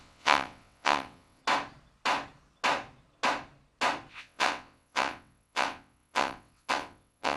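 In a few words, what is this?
hammer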